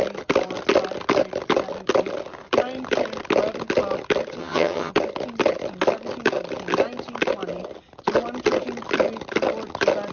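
Dice rattling and clacking inside a lidded plastic food container as it is shaken hard back and forth, a quick run of knocks several times a second with a brief break about eight seconds in. The dice are the unchanging control in a shake test of mechanical weathering.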